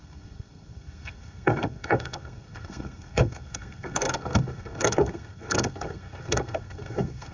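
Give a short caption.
Socket ratchet wrench clicking in short, irregular strokes as it loosens the 10 mm nuts on a hood strut bracket.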